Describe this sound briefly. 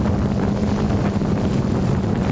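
DJI F550 hexacopter's electric motors and propellers buzzing steadily, heard up close from the camera on board, over a heavy rush of wind and prop wash. The buzz wavers and dips in pitch briefly a few times as the throttle changes.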